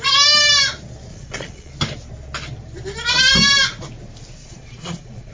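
Newborn goat kid bleating twice, two thin, high calls about three seconds apart, each rising slightly and falling away.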